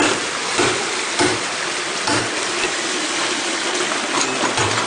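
Water running steadily over a concrete washing channel in a coffee wet mill, a constant hiss, with a number of irregular sharp clicks and splashes as a metal tool is worked in the water.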